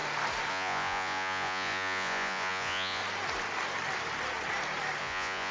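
Large audience applauding steadily.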